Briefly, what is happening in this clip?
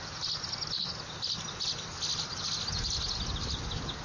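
Tree swallows twittering.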